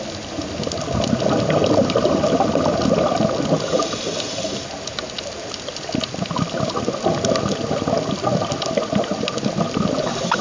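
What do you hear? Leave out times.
A scuba diver breathing underwater through a regulator: a soft hiss on each inhale.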